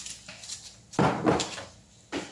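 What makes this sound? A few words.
water tap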